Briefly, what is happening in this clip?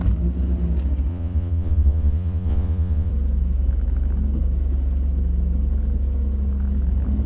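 GAZ Volga's ZMZ-406 four-cylinder engine running steadily, on a freshly flashed Mikas 7.1 engine control unit, heard from inside the cabin as the car is driven slowly. A few short knocks and clicks come over the steady hum.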